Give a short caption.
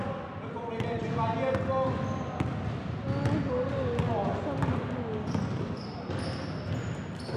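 A basketball bounces repeatedly on a wooden gym floor as a player dribbles it, under voices talking and calling out.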